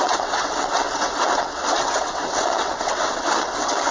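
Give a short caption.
Inside a Subaru Impreza driven hard on a muddy autocross course: a dense, crackling din of mud and stones spraying against the bodywork, with tyre and engine noise buried under it, the loudness constantly rising and falling.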